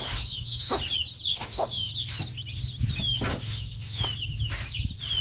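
Young chickens peeping continuously with short falling chirps, over the repeated scrape of a broom sweeping the floor of a chicken pen, about two strokes a second.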